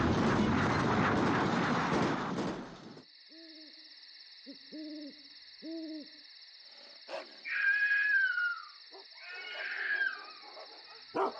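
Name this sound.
owl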